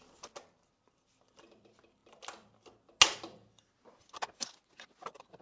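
Hand pop-rivet tool setting aluminium rivets in a sheet-aluminium housing: faint clicks and handling noises, with one sharp snap a little over two and a half seconds in as a rivet mandrel breaks.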